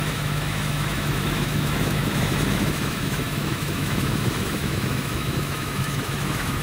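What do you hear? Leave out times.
A truck's diesel engine running steadily, heard from inside the cab while driving, with a low drone and road noise from the tyres.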